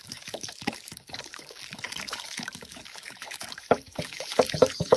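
Water glugging and splashing out of a plastic gallon jug onto freshly dug soil around a seedling, with a steady pouring hiss and louder glugs in the last second and a half.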